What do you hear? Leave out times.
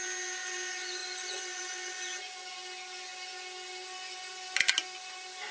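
A steady whine of several held tones begins after a brief silence.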